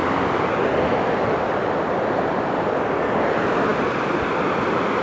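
Mudflow: muddy floodwater rushing down a rocky river bed in a steady, unbroken rush.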